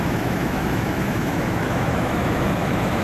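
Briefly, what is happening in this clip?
Creek cascades rushing steadily, the water pounding and running high after heavy rain.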